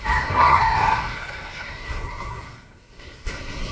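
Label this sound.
rooster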